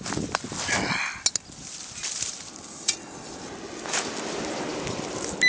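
Scattered crunches, clicks and knocks of handling on dry cornstalk stubble and clods. Near the end a metal detector gives two short high beeps over a buried target.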